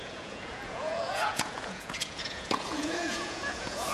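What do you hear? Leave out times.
Tennis rally on a hard court.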